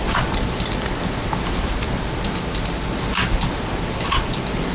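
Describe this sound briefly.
Scattered, irregular clicks of computer keyboard keys and a mouse.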